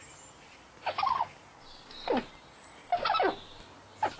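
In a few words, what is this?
horse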